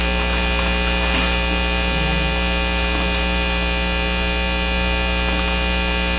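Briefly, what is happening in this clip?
Steady electrical mains hum: a constant low buzz with a ladder of evenly spaced overtones, picked up by the recording's microphone chain.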